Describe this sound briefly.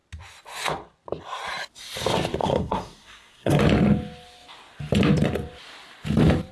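A chef's knife cutting peeled raw potatoes on a bamboo cutting board: one knock and slice after another, each stroke separate. Later come a few heavier, lower knocks.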